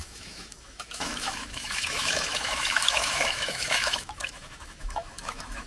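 Water poured from a plastic mug onto steel plates and cups in a steel pan, splashing for about three seconds starting half a second in, as the dishes are rinsed. A few faint clicks follow.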